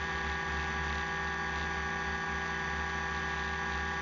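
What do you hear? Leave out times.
Multirotor drone's electric motors and propellers whirring steadily, heard from the drone's own onboard camera as a blend of several steady high pitched tones. A low wind rumble on the microphone rises and falls underneath.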